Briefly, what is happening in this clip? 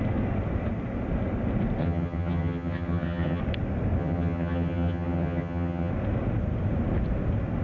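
A vehicle driving slowly up a rough dirt track, heard from inside the cab: a steady low rumble of engine and tyres on dirt, with small clicks and knocks throughout.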